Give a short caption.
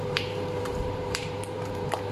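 Silicone spatula stirring and scraping a thick chocolate mixture in a stainless steel bowl.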